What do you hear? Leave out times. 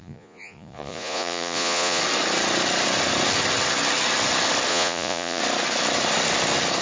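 Sewing machine running at a steady fast pace, stitching fabric held in an embroidery hoop for free-motion embroidery.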